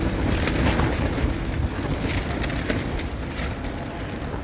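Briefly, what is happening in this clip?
Wind buffeting the microphone.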